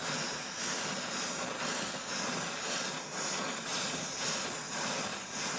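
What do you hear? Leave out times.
Handheld gas torch burning with a steady hiss as its blue flame heats a metal buckle piece to an orange glow.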